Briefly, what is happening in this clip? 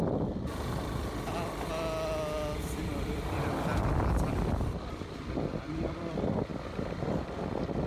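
Motorcycle engine running as a steady low drone, louder at times, with wind on the microphone.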